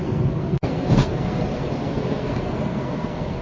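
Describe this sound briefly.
Steady low road and engine rumble inside a moving car.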